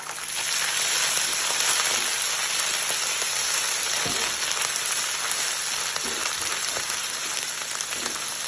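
Garlic and ginger sizzling with golden fried onions in hot mustard oil in a nonstick frying pan as they are stirred: a dense, steady crackle that swells about half a second in.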